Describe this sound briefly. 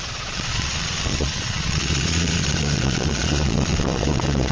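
Motorcycle engine idling at a standstill.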